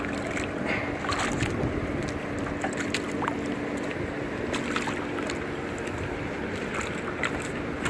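Wind and choppy lake water around a small fishing boat, with a faint steady low hum and scattered small clicks and splashes.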